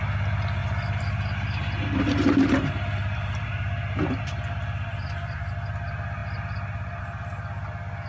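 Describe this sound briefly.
Soft chewing and small mouth clicks of someone eating durian.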